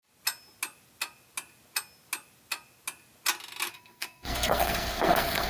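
Clock ticking steadily, about three sharp ticks a second. Near the end it changes abruptly to footsteps over a steady low hum.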